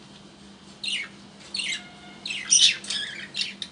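Pet budgerigars giving short, harsh squawks, several in a row, loudest nearly three seconds in.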